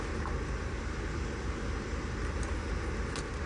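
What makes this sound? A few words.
fan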